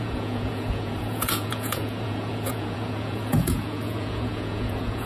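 Handheld metal hole punch clicking as it is squeezed through a book's cover board. There is a sharp click about a second in, a couple of faint ticks, then a loud double click about three seconds in.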